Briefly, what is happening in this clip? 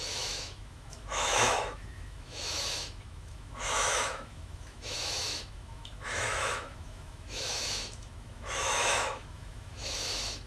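A woman doing fast rhythmic breathwork.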